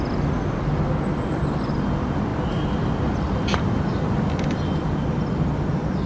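Steady low city ambience like distant traffic, with faint short high chirps and a single faint click about three and a half seconds in.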